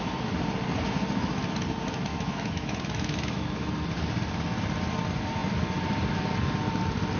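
Go-kart engines running steadily as several karts drive around the track, heard close up from a moving kart, with a thin steady tone above the engine noise.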